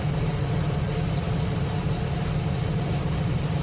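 Steady low background rumble with a faint, even hiss.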